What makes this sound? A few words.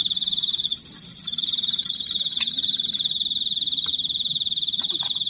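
night animal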